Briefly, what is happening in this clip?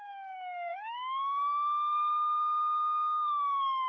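A siren wails: it winds up from silence, holds, glides down, winds up again and holds.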